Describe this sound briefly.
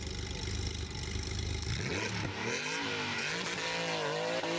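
Competition cars pulling away from a hillclimb start line. First an engine revs and accelerates away.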